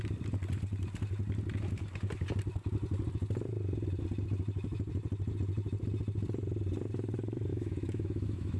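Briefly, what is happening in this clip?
Small 110 cc pit-bike engine running continuously while being ridden, its revs swelling and easing a little with no hard revving.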